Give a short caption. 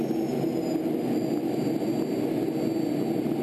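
Steady in-flight cockpit noise of a T-38 chase jet: an even, unchanging rush of engine and airflow noise.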